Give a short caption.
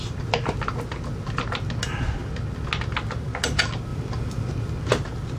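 Irregular light metallic clicks and clinks of parts being handled by hand inside a motorcycle's open primary case, over a steady low hum.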